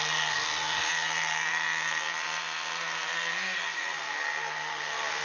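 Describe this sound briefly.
HPI Bullet MT 3.0 nitro RC monster truck's small nitro engine running steadily near idle, with several short rev blips.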